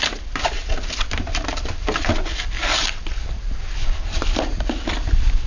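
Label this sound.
paper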